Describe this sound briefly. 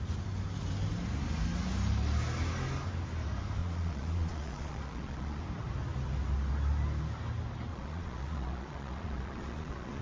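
Road traffic passing on the street.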